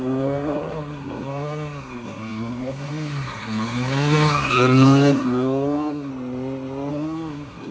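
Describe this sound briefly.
A car spinning donuts: the engine's pitch wobbles rapidly up and down as the throttle is worked, and the tyres squeal.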